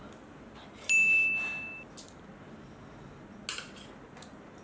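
A single clear metallic ding about a second in: one high, pure tone that rings for about a second, fading, then stops. A short click follows a little later.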